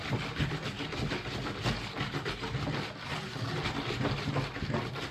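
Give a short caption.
Wire balloon whisk beating a thin liquid cake batter in a large metal mixing bowl: a continuous clatter and scrape of the wires against the metal.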